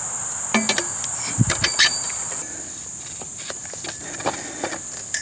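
Crickets chirping as a steady high thin drone, with a few sharp light clicks and knocks as the portable garage's frame pipes and fittings are handled and fitted together.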